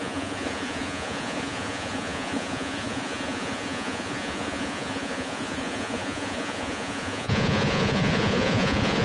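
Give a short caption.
Rushing water from a run of different waterfalls. First a river pouring over a falls, with wind on the microphone.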